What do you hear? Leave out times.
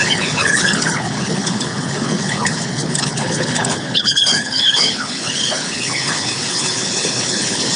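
Metalworking noise in a cast-iron valve factory.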